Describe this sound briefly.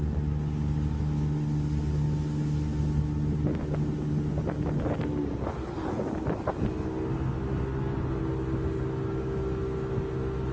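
Motorboat engine of a High Caliber Customs boat running steadily under way, its pitch stepping up or down a few times as the throttle changes.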